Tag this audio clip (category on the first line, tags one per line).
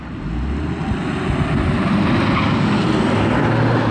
Soundscapes > Urban
city
tyres
driving